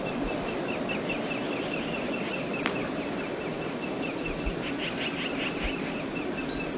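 Steady rush of river water with small birds chirping repeatedly over it, the chirps thickest about five seconds in, and a thin steady high tone throughout. A single sharp click about three seconds in; the sound cuts off suddenly near the end.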